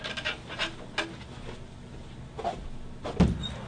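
A quick run of knocks and rattles, then one loud thump about three and a half seconds in.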